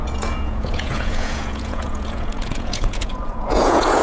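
A loud wet slurp of noodles being sucked into the mouth near the end, after fainter scattered clicks and rustles.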